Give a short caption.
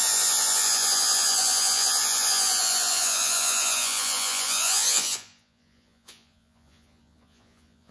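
Cordless drill running under load, boring the old rubber bushing and steel sleeve out of an air shock's mounting eye.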